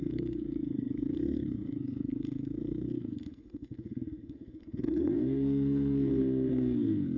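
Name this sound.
dirt bike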